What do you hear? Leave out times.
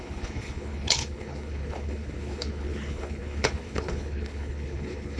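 A few sharp clicks and taps from handling a DVD disc and its plastic case, over a steady low hum.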